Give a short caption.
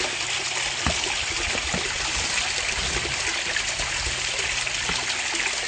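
Small canyon stream trickling steadily over rocks, with a few faint knocks.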